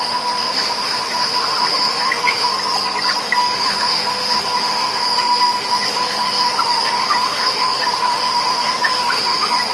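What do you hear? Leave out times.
A steady chorus of chirping insects: a constant high trill with many short chirps scattered over it.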